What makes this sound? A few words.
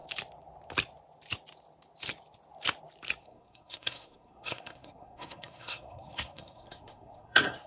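slime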